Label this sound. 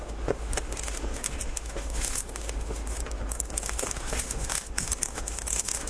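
candy wrapper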